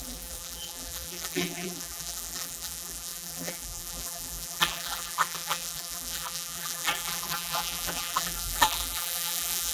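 Plant-based burger patties sizzling steadily in a stainless steel skillet. From about halfway through, a metal spatula clicks and scrapes against the pan as the patties are turned.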